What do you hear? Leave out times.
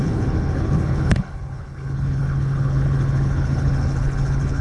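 Helicopter engine and rotor drone heard from inside the cabin during flight: a steady, loud drone with a strong low hum.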